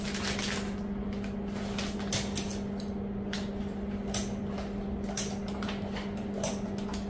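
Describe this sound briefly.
Paper and cellophane bouquet wrapping crinkling and rustling as it is handled and unwrapped, with scattered light clicks and knocks of things set down on a granite countertop, over a steady low hum.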